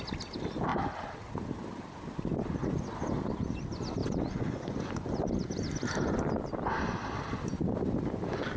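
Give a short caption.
Rod and reel being worked while playing a hooked carp: irregular clicks and knocks from the reel and from handling.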